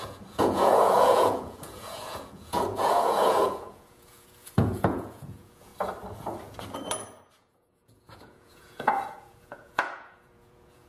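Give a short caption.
Hand plane shaving the edge of a wooden block to cut a chamfer.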